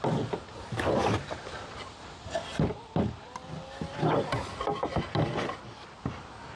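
Finger-jointed wooden side boards of a medium Langstroth hive box knocking and clattering against each other and the tabletop as they are handled: a string of sharp wooden knocks, the loudest about three seconds in, with a quicker run of them shortly after.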